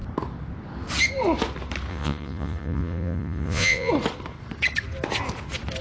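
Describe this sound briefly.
Tennis rallies on a hard court.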